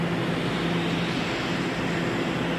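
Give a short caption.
Railway platform ambience: a steady rushing noise under a low hum that drops out now and then.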